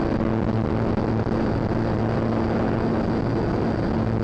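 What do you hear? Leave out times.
Electric motor and propeller of a Durafly Tundra RC plane running at a steady throttle in flight, heard from an onboard camera: a steady hum with a thin high whine, over rushing airflow noise.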